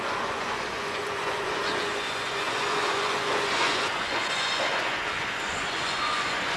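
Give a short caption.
Hydraulic excavator demolishing a brick school building: its engine runs continuously under irregular clanks and crashes of breaking masonry and timber.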